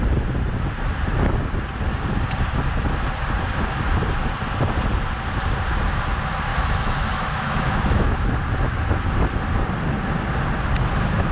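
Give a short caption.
Loud, steady wind buffeting the microphone of a camera carried on a racing road bicycle at speed, a rushing roar heaviest in the low end.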